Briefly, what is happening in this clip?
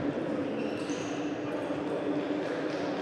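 Ambience of a large indoor hall: indistinct voices over a steady low hum, with a few scattered knocks.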